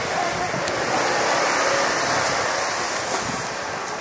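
Steady rushing outdoor background noise of a street market, fading slightly, with wind on the microphone.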